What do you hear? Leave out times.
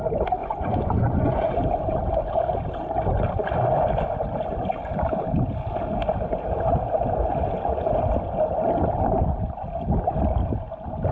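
Muffled underwater water noise heard through a snorkeling camera's housing: a steady rushing with irregular low sloshing and gurgling as the swimmer moves through the water.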